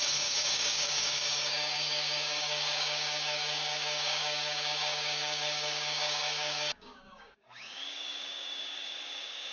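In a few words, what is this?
belt sander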